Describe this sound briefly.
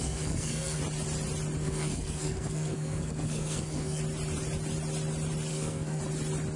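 Engine of a small river boat running at a steady cruising speed, a constant even drone, with water rushing past the hull and wind on the microphone.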